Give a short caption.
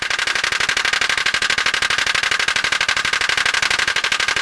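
Pop-pop (putt-putt) boat steam engine running.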